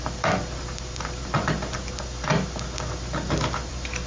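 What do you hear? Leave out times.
Utility knife blade scraping and chipping crumbly old grout out of a tile joint at the bathtub edge: scattered small clicks and scratches.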